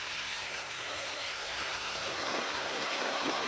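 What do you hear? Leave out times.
Water running and splashing over mossy rocks in small cascades, a steady rushing sound.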